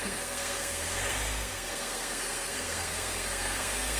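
A motor running steadily, with a low rumble that swells twice.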